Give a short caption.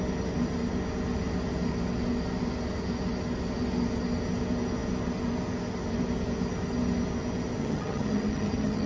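Steady mechanical drone of laboratory equipment around a radiant-heater fire-test rig: an even rushing noise with a constant low hum.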